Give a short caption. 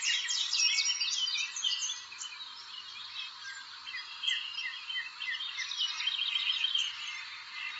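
Small birds singing and calling over one another in overlapping phrases of chirps and rapid trills, with a faint steady high-pitched hum underneath.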